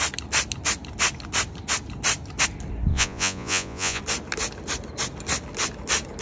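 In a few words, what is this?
spray bottle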